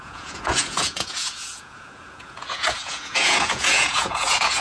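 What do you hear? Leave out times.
Paper pages of a booklet being turned and handled by hand.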